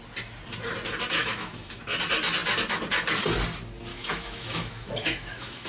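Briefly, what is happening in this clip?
Rustling and clicking from a new mountain bike and its packing material being handled.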